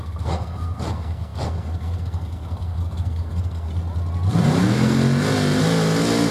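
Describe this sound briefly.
A mud-racing vehicle's engine runs low and steady.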